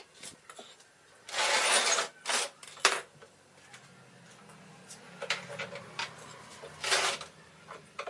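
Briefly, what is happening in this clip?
A long screwdriver backing screws out of an LG CRT television's plastic rear housing, and the back cover being handled: irregular clicks, squeaks and scrapes.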